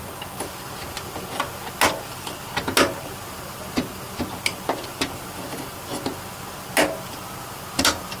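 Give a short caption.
Memory modules being pressed into an Asus motherboard's RAM slots, the retention clips snapping shut.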